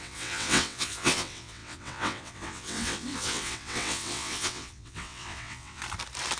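White plastic mailing envelope being pulled and torn open by hand: continuous crinkling and tearing with many sharp crackles, loudest about a second in.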